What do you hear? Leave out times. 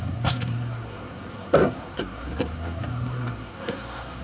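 Socket ratchet clicking as a 10 mm bolt is loosened.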